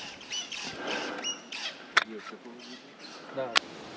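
Birds chirping in short calls, with two sharp clicks, one about two seconds in and one near the end, and brief snatches of low voices.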